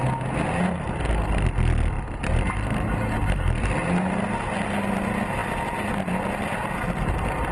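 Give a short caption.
Polaris RZR 800 side-by-side's twin-cylinder engine running under way, heard from inside the open cab, its pitch rising and falling with the throttle over a steady rushing noise.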